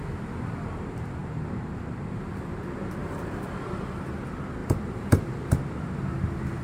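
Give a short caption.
Steady low rumble of background noise.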